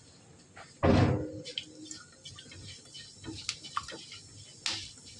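Mustard, cumin, fennel and fenugreek seeds crackling in hot ghee in a steel kadhai, scattered small pops, while a silicone spatula stirs them. A single dull knock about half a second in, the loudest sound.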